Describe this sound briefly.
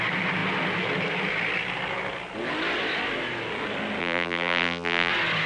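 1950s Grand Prix racing car engines running and revving.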